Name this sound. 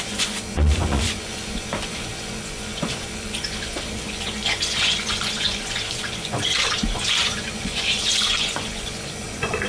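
sink tap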